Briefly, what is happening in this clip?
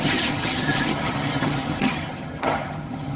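Cloth gis rustling as two grapplers move against each other on a training mat.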